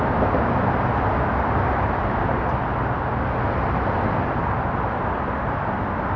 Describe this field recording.
Thursday Night 8:35pm at Fitzgerald's garage, 6th floor, very quiet inside the building, the adjacent highway and train station produced vast amount of sound. Using a TASCAM-DR40.